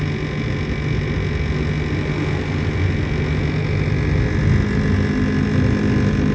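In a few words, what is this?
electrical hum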